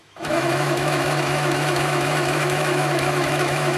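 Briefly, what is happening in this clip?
Small electric household sewing machine stitching fabric.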